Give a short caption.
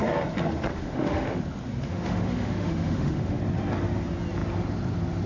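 Speedboat outboard engine running at high speed, a steady drone, with wind on the microphone.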